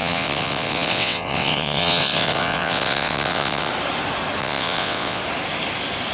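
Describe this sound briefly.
GE U10B diesel-electric locomotive working at the rear of a loaded freight train, its engine running steadily over the rumble of wheels on the rails, fading slowly as it draws away.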